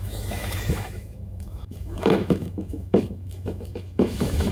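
Cups being set down and moved on a plastic aerobic step platform: a few light knocks about a second apart.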